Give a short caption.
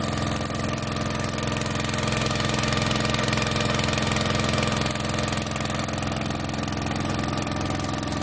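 The 7.5 hp petrol engine of a portable high-pressure sprayer running steadily at a constant speed, driving the spray pump.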